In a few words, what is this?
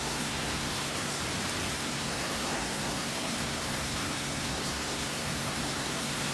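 rain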